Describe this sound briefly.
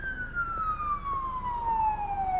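An emergency vehicle's siren wailing.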